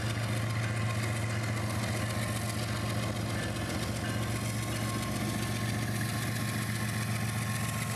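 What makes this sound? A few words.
freight train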